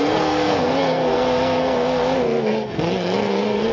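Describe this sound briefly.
Demolition derby car engine running loud through open exhaust pipes poking up through the hood, revving up and down over and over as it works in the arena.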